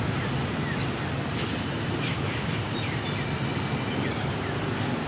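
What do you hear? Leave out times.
Steady rushing background noise, with a few faint short chirps and light clicks over it.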